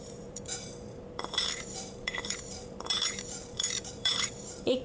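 Metal spoon clinking and scraping against a plate while spooning fenugreek seeds into a dry nonstick frying pan: a string of separate light, ringing clinks, irregularly spaced, about one or two a second.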